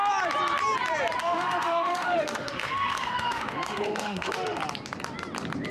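Spectators on a rugby sideline shouting and yelling encouragement over one another in long, drawn-out calls. Scattered clapping joins in from about three seconds in.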